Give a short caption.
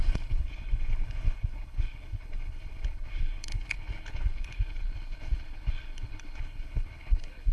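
YT Capra 27.5 mountain bike descending a dirt and gravel trail at speed: heavy wind rumble on the microphone, tyres crunching and frequent knocks and rattles of the bike over bumps.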